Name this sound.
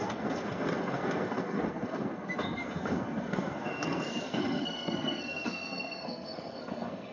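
train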